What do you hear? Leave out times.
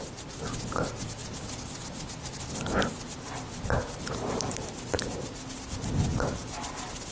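Close-miked ASMR hand movements: soft rubbing and rustling broken by irregular sharp little clicks, a dozen or so spread unevenly through the stretch.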